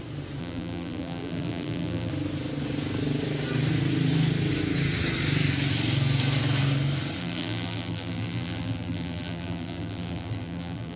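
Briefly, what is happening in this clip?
Road traffic: a steady low engine hum.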